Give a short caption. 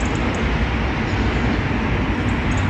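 Steady outdoor background rumble and hiss, with faint high ticks scattered through it; no train is passing close by.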